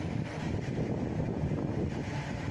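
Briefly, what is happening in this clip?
Greater Anglia Stadler FLIRT electric multiple unit running into the platform and slowing to a stop. Its traction motors give a hum that slowly falls in pitch over wheel and rail noise.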